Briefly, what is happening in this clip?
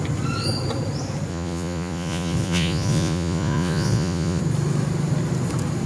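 Forest ambience.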